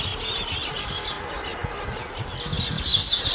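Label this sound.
weaver bird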